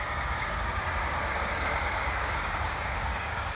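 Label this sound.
train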